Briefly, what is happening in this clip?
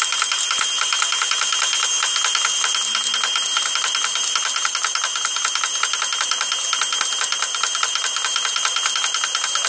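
Small motor-driven mechanism running with a fast, steady rattle and a faint high whine, while the altimeter is driven through its range on the test bench.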